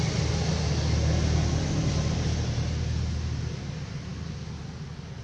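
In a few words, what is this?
vehicle engine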